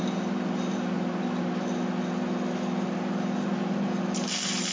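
Steady low electrical hum from a running kitchen appliance, with a short burst of hiss about four and a half seconds in.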